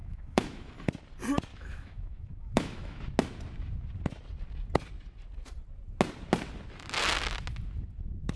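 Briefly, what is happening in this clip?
Aerial fireworks bursting.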